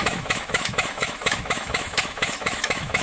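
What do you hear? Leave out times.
Single-cylinder stationary diesel engine running steadily, belt-driving an irrigation water pump.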